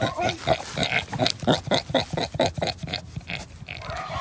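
Pig grunting in a quick run of short, soft grunts while being scratched on the head, easing off after about three seconds.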